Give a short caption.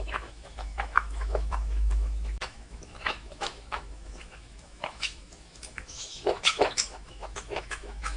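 A person chewing and biting food close to a clip-on microphone, with many irregular short clicks and crunches of the mouth and food.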